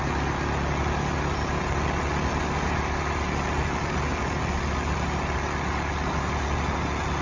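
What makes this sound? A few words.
motorcycle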